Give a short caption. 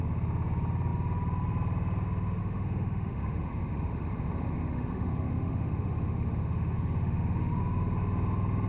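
Touring motorcycle's engine running on a twisty road, heard from the rider's seat with wind rush.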